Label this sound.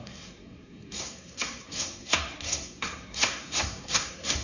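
knife chopping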